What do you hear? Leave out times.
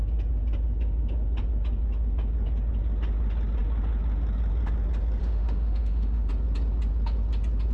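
Diesel locomotive running along the line, heard from on board the engine: a steady, heavy low rumble with frequent clicks and rattles from the wheels on the track.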